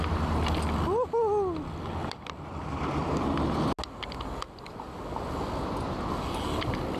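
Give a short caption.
City street traffic, a steady low engine rumble from nearby cars, heard from a moving bicycle.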